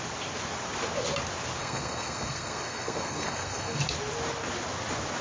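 Steady hiss of rain falling, with light clicks about one and four seconds in.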